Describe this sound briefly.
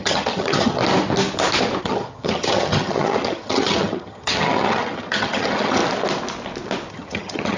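A plastic bag of dry cat food crinkling as it is handled, with dry kibble tapping and rattling into a bowl in quick irregular clicks.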